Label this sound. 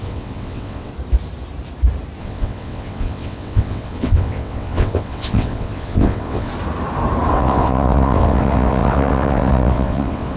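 paint cups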